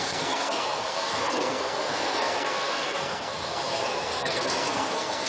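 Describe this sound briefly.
Container freight train's wagons rolling past close by: a steady loud rumble of steel wheels on the rails, with a few sharp clicks.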